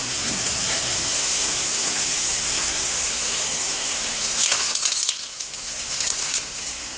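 Car tyre crushing vegetables: a steady crackling hiss, then a burst of sharp crunches about four and a half seconds in as it squashes an ear of corn in its husk, followed by a few fainter cracks.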